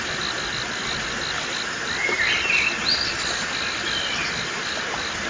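Crickets chirping in a fast, even rhythm of about four to five chirps a second over a faint, steady hiss of light rain. A few short bird chirps come around the middle.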